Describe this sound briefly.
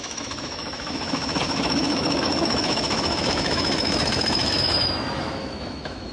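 A first-generation diesel multiple unit approaches and passes close by.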